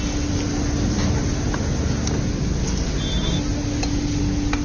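Steady low background rumble, typical of vehicles and machinery around a workshop. A constant low hum runs under it, and there are a few faint light clicks.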